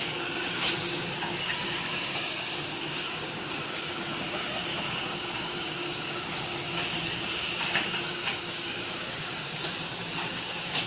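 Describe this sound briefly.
Sany SY215C hydraulic excavator's diesel engine running steadily under load.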